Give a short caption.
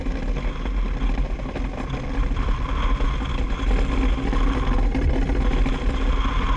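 DN iceboat's steel runners sliding over flat ice under sail: a steady rumble and hiss with a ringing tone, carried through the hull.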